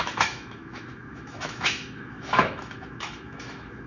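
Tarot cards being pulled from the deck and laid on a hard countertop: about eight short, crisp snaps and taps at uneven intervals.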